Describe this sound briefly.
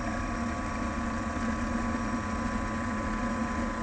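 Bench mill-drill running.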